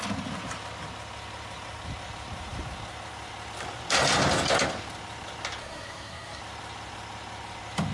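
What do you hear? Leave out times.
Front-loader garbage truck's diesel engine idling.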